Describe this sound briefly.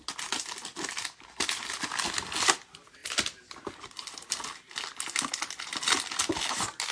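Cardboard trading-card hobby box being opened and its foil-wrapped card packs pulled out and set down.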